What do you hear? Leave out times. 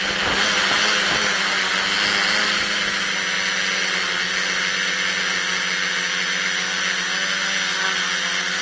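Electric motors and propellers of a multirotor drone heard from a camera on the craft itself: a steady high whine made of many held tones.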